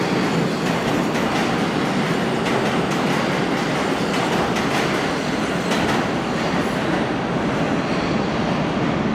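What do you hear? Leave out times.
Subway train pulling out.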